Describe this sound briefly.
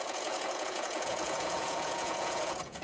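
Electric domestic sewing machine running at a fast, even stitch rate while zigzag-stitching the edge of a vinyl pouch.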